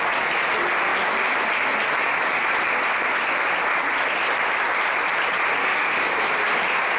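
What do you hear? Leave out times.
Concert audience applauding steadily: dense, even clapping that holds at the same level throughout.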